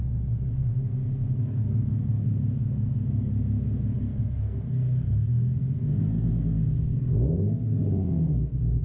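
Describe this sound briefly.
Nissan 370Z Nismo's 3.7-litre V6 through an AAM Resonated Short Tails axle-back exhaust, warmed up.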